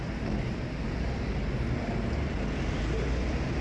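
Steady road-traffic noise of cars moving and idling close by, with one short knock about half a second in.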